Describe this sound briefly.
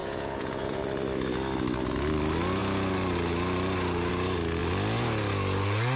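Two-stroke chainsaw cutting through fallen aspen trunks and branches, its engine pitch rising and sagging again and again as it revs and loads in the cuts.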